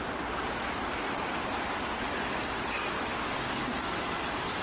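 Steady rush of moving water in a dolphin pool: an even hiss with no separate splashes standing out.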